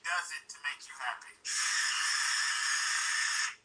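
Electric pencil sharpener running for about two seconds, a steady grinding that starts and stops abruptly, after a few brief voice sounds at the start.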